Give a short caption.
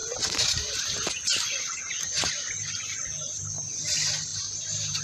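A metal shovel scraping and striking through loose sawdust and biochar.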